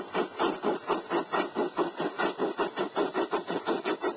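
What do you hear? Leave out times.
Bachmann large-scale Shay model locomotive chuffing as it runs.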